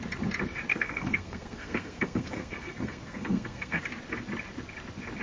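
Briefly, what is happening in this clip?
Irregular light clicking and tapping, muffled through an underwater camera housing: crabs picking at a bait cage and crawling over a crab trap's wire mesh. A few sharper ticks stand out among the steady scrabble.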